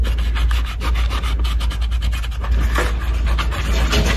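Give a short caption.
Fingertips rubbing over an embossed chair seat, working water-based filler into its cracks: a soft, continuous scratchy rubbing over a steady low hum.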